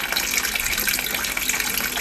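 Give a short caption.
Steady splashing of a thin stream of water pouring from a clay pot into a shallow pebble-lined pond tub: the small waterfall fed by a solar-powered water pump.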